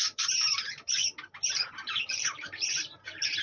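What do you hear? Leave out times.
Budgerigars chattering: a steady stream of rapid, short, high chirps and squawks from several birds at once.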